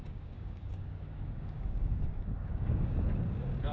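Wind buffeting a helmet camera's microphone, with tyre rumble from a mountain bike rolling on pavement; the noise cuts in suddenly, with a couple of light clicks within the first second.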